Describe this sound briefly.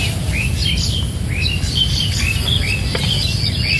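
Small birds chirping over and over, quick short notes, over a steady low background rumble, with a couple of faint knocks.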